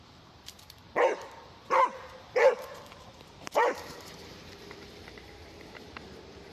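Beagle barking four times at a cat, short loud barks about a second apart, then stopping.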